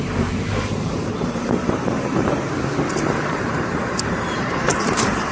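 Low, steady engine and tyre noise heard inside a 2015 Toyota Camry driving slowly, with a few light clicks.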